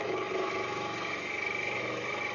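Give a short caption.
Central Machinery 16-inch scroll saw running at full speed.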